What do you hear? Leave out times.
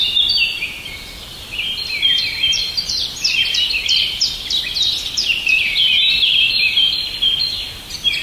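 Songbirds singing: fast, twittering phrases of high notes, one after another, with short pauses between phrases.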